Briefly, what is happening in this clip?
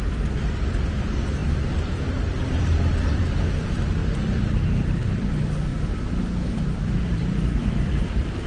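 Street traffic: a steady low rumble of passing vehicle engines, swelling slightly now and then.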